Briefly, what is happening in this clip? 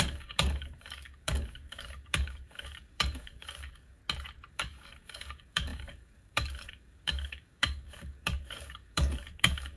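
Rubber brayer rolled back and forth over a Gelli printing plate, spreading paint into a thin tacky layer.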